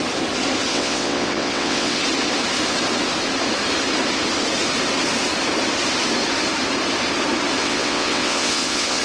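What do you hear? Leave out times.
Clinchfield 676 steam locomotive working a train across a bridge: a steady, even rush of exhaust and running-gear noise with no distinct exhaust beats.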